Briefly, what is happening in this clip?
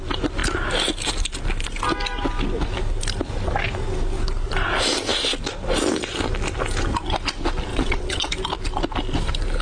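Close-miked mouth sounds of eating raw chili-marinated shrimp: wet biting, sucking and crackling of shell, many small clicks throughout, over a steady low hum.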